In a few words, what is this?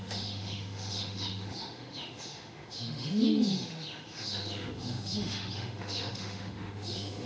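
bird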